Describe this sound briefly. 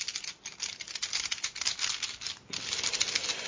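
Hanayama Cast Marble metal puzzle being twisted in the hands.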